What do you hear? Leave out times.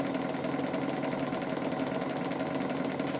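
Model steam engine, a Stuart No. 10 vertical, running steadily and driving a small PM Research dynamo by a belt. The dynamo is lighting the LED lamps. The sound stays even at one level throughout.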